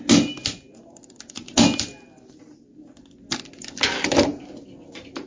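A 110 punch-down tool snapping down on the wires of an RJ45 keystone jack: sharp clicks, two about a second and a half apart, then a cluster around three and a half seconds in. Each snap seats a wire in its slot and cuts off the excess end.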